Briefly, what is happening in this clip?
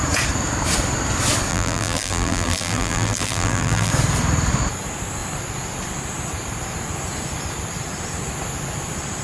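Insects trilling in a steady high tone.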